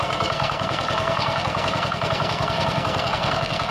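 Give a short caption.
Two-wheel walking tractor's single-cylinder diesel engine running steadily under load as it pulls a plough through the soil: a fast, even thumping with no change in speed.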